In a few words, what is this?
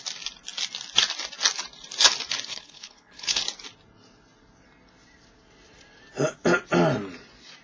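card pack wrapper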